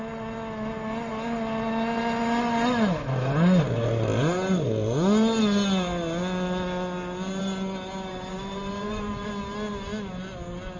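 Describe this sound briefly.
26cc two-stroke petrol engine of a radio-controlled inshore racing boat running flat out.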